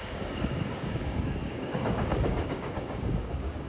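A train passing close by at speed: wheels rumbling and rattling over the rails, getting louder about one and a half seconds in as it arrives.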